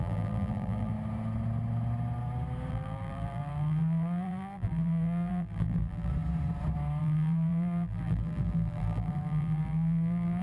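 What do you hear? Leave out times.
Superkart's 250 cc two-stroke twin-cylinder PVP engine at racing speed.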